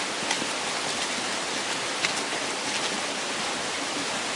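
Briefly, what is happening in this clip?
Steady, even outdoor hiss with a few faint rustles, footsteps on a grassy path through a maize field.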